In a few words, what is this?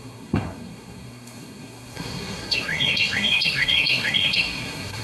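bird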